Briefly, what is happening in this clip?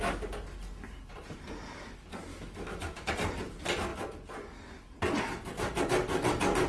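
Leatherman Blast multi-tool's folding saw blade cutting through a small block of scrap wood in steady back-and-forth strokes.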